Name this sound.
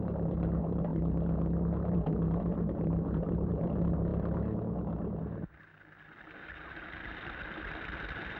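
boat engine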